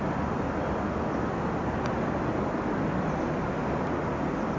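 Steady outdoor background rumble: an even low noise with a faint low hum underneath and no distinct events.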